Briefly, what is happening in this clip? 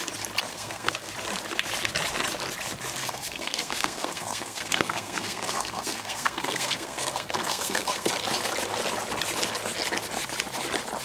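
Four-week-old golden retriever puppies nursing: a dense, steady run of wet smacking and clicking as they suckle.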